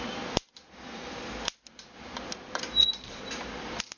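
Multimeter test probe tips clicking and tapping against the component pins of a circuit board, with a short high beep about three seconds in.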